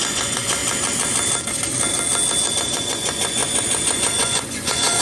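Bandsaw running and cutting a curve through an HDF sheet: a steady high tone with a rapid, even ticking several times a second.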